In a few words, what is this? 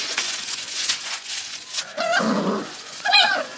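puppy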